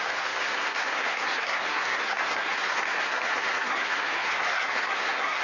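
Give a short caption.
Large audience applauding steadily, dense clapping from many hands.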